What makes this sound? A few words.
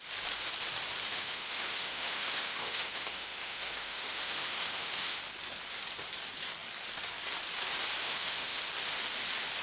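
noise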